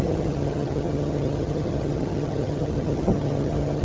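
A car's engine idling as a steady low rumble, heard from inside the cabin while the car waits at a red light, with one brief sharp click about three seconds in.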